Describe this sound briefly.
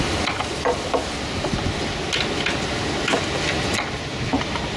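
Hand screwdriver working screws in the wooden roof framing of a small garden gazebo.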